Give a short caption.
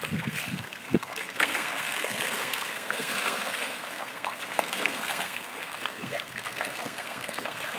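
Pond water lapping and splashing as a crowd of fish churns at the surface, with scattered small splashes throughout.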